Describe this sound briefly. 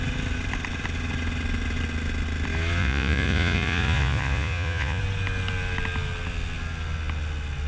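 KTM enduro motorcycle engine while riding.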